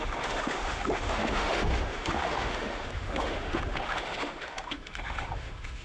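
Water splashing and sloshing as a hooked trout thrashes at the surface while it is drawn in to the landing net, in irregular small splashes with a louder one about one and a half seconds in.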